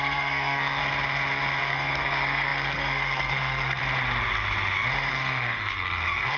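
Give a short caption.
Onboard sound of a Van Diemen Formula Renault single-seater's engine running hard.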